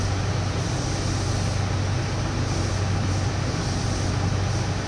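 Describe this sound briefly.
Spray-painting equipment running: a steady low motor hum under an even hiss of air.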